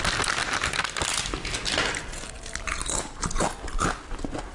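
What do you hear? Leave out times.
Close-miked crunching and chewing of crisp Balaji packet snacks, with many sharp bites.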